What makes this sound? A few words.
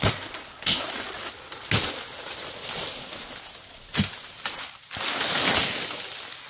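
footsteps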